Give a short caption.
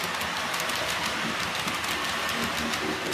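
H0-scale model train rolling along the layout track: a steady rolling hiss and rumble with many small clicks from the wheels running over the rails.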